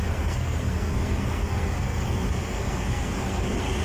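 Steady low rumble of a vehicle engine running, with a faint click about half a second in.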